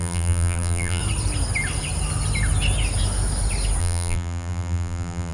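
Natural ambience of birds calling in short, repeated falling chirps over a steady high-pitched insect drone, with a low rumble underneath. The drone and the birdsong stop about four seconds in, leaving the rumble.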